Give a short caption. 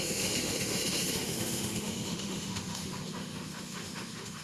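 A vehicle passing.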